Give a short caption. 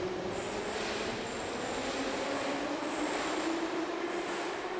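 Kyiv metro train running through the station, its motor whine dipping and rising in pitch.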